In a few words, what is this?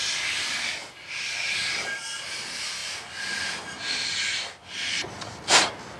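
file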